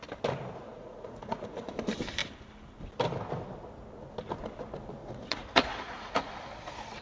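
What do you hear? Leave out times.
Skateboard wheels rolling on pavement, with irregular sharp clacks and knocks of the board.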